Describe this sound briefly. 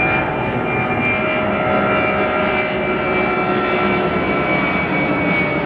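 Airbus A310 freighter's twin turbofan engines at takeoff thrust as it climbs out overhead.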